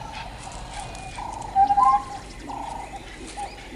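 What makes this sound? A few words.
animal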